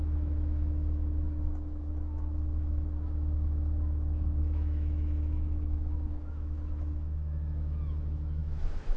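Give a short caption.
A boat's diesel engine running steadily with a low hum.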